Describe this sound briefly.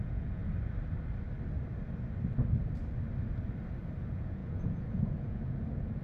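Fireworks going off far away.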